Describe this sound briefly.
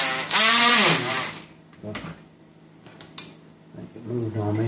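A handheld rotary tool with a small cutting disc grinding a slot into the head of a tiny Allen screw to turn it into a flat-head screw.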